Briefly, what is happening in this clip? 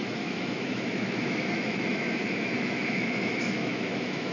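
Automatic car wash machinery running: a steady rush of water spray and spinning brushes over a motor hum.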